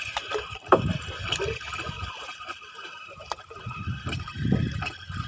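Sea water lapping and sloshing against the side of a small wooden boat in soft, irregular swells, with a few faint clicks.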